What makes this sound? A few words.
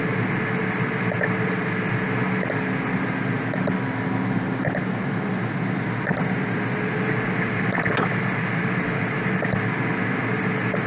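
computer mouse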